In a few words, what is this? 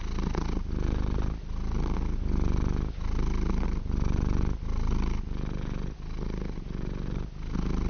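cat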